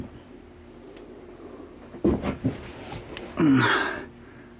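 A person's breathy sigh with a little voice in it, falling in pitch, about three and a half seconds in. A few faint short knocks come just before it.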